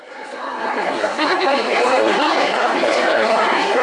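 Crowd chatter: many people talking at once, fading in over the first second or so and then holding steady.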